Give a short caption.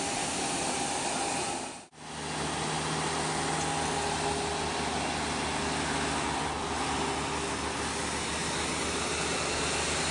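Diesel tractor-trailer engines climbing a mountain grade: a steady low engine drone.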